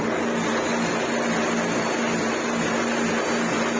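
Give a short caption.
Putty spray machine running with a steady motor hum and an even hiss as wall putty is sprayed through the hose-fed gun.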